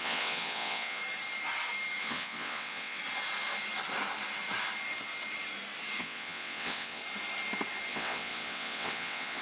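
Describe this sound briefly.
Ridgid wet/dry shop vacuum running steadily with a thin whine, its hose sucking leaves and debris out of a heat pump's base pan to clear the clogged drain holes. Frequent sharp clicks sound throughout.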